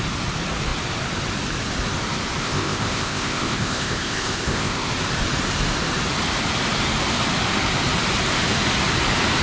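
Water pouring over a small stone dam's spillway, a steady rushing that grows gradually louder as the microphone approaches it.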